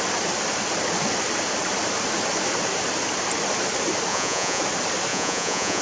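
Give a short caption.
A shallow mountain stream running over rocks: a steady, even rush of water.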